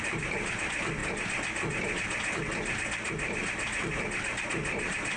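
Old tug boat's slow-running 60-horsepower diesel engine running steadily at about 250 rpm. It makes an even rhythmic beat of several pulses a second, with the clatter of its exposed rocker arms and valve gear working.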